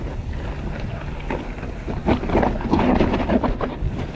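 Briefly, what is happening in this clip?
Mountain bike riding down a rocky trail: tyres rolling and knocking over rocks with the bike rattling, under a steady rush of wind on the camera microphone.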